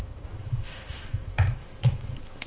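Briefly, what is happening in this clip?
A computer mouse clicking a handful of times at uneven intervals.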